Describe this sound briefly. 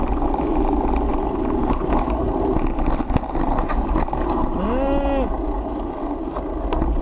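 Mountain bike running down a loose gravel dirt track: steady wind rumble on a handlebar-mounted action camera's microphone, with the crunch of tyres on gravel and scattered sharp clicks and rattles from the bike over stones.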